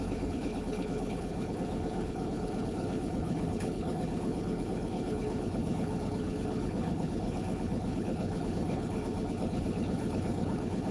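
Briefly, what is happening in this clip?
Audi Coupe GT's 2.2-litre KV five-cylinder engine running loud and steady on its first start after a full strip-down and rebuild, with no exhaust system fitted.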